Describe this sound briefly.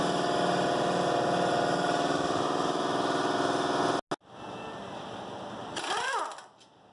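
Pneumatic tools on an air hose, an air ratchet or impact wrench, running in long bursts with a steady hiss while bumper bolts are undone.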